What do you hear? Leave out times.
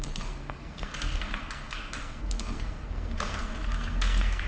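Typing on a computer keyboard: faint, irregular keystrokes in short runs.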